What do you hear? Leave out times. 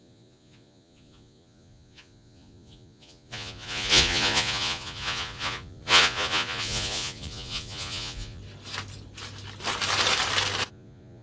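Aluminium foil and baking parchment crinkling in repeated bursts as they are pressed over and crimped around a glass baking dish.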